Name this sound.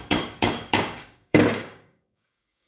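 electric drill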